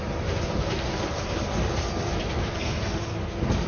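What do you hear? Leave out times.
Solaris Urbino 12 III city bus driving along, heard from inside at the front: steady engine and road noise.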